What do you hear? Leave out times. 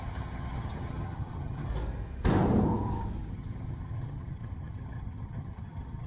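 Hino dump truck's diesel engine running steadily while its tipper bed unloads gravel.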